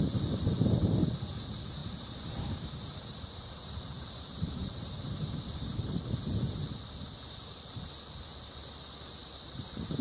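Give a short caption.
Insects droning with a steady, loud, high-pitched hiss.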